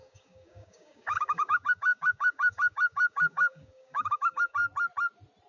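Zebra dove (perkutut) calling: a loud run of quick staccato notes, about eight a second, beginning about a second in, then a short pause and a second, shorter run.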